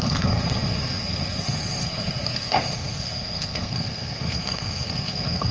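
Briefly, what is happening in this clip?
Wood fire crackling, with scattered sharp pops at irregular intervals.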